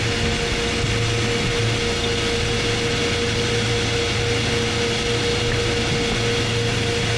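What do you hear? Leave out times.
A motorboat's engines run at steady cruising speed: a low drone with a steady whine on top, over rushing water and wind.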